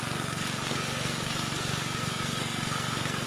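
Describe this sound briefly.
Small engine of a river suction pump used for gold dredging, running steadily.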